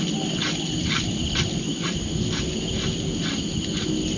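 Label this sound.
insect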